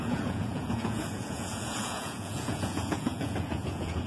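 Double-stack intermodal well cars rolling past close by: a steady rumble of steel wheels on the rails.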